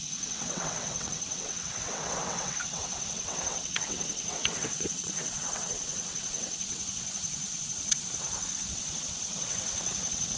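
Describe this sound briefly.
Steady high-pitched drone of insects calling from the shore.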